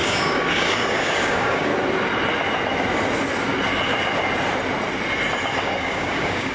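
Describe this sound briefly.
Pacific National container freight train passing behind NR-class diesel-electric locomotives.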